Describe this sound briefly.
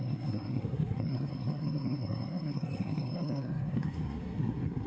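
Cummins ISL9 inline-six diesel engine of a NABI 40-foot transit bus running steadily under way, heard from inside the cabin with a low, even rumble and road noise.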